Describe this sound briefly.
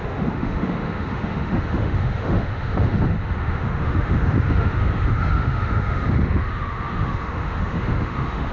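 Wind buffeting the microphone and road rumble from an electric scooter riding at speed, with a faint wavering whine from its electric motor.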